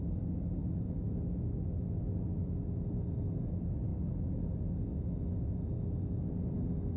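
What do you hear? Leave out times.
Steady cabin drone inside an Airbus A320-214 in flight: engine and airflow noise, with a constant low hum and a faint high whine.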